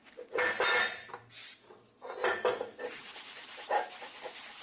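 Cast aluminum part knocking and scraping against a metal work table as it is handled and repositioned, in several irregular bursts of clanks and rubbing.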